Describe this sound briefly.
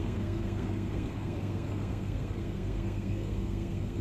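Electrolux Professional WN6-14 commercial front-loading washing machine running with a steady, even hum of a few low tones.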